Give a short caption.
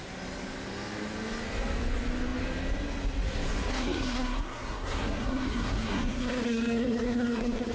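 Touring race car engines running hard, their pitch climbing and falling as the cars rev and shift.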